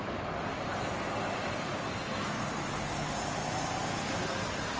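Steady jet engine noise from a Saudia Boeing 777-300ER landing, passing low along the runway as it flares and touches down; the hiss grows brighter about halfway through.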